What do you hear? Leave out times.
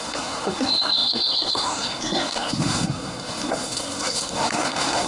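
Young goats shuffling and nibbling close around a person's feet, with scattered light hoof steps and rustles.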